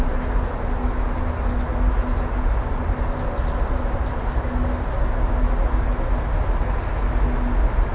first 3 or so minutes - two male foxes chasing each other on a field, fighting over a female. at some point they got tired for a while and situation on the field got quiet. scared deer got back to nibbling dead leaves, wild hogs laid down. sound of the morning city, coffee making, usual traffic. (roland r-07)